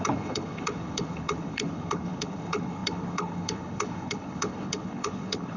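Turn signal flasher in a 2003 Jeep Wrangler clicking steadily, about three clicks a second, alternating a louder and a softer click as the flasher switches the lamps on and off.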